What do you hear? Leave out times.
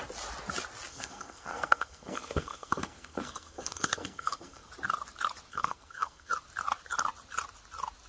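Miniature dachshund puppy chewing and crunching a cream-filled sandwich cookie.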